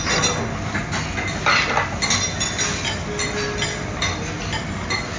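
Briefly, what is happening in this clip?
Metal spatulas clinking and scraping on a teppanyaki iron griddle in irregular strokes, over a steady sizzle of food frying on the hot plate.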